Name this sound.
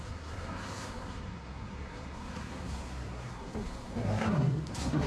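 plastic crate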